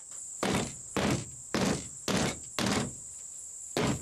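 Elbow strikes hammering a rifle scope mounted on a 17 HMR rifle: five dull thumps about half a second apart, a pause, then two more near the end. Crickets chirr steadily underneath.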